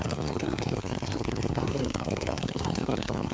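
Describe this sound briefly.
Ten 18-inch Sundown Audio Team NEO subwoofers, driven by Dynamic Audio DA-7000.1 amplifiers, playing a low bass drop at extreme level: a loud, steady, dense rumble. Air blasting from the box buffets the microphone like wind.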